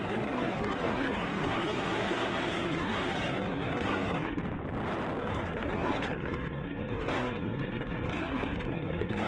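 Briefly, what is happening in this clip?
Loud, steady rush of wind over the onboard camera's microphone on a Multiplex EasyStar II model plane in flight, with a few brief dips in its hiss.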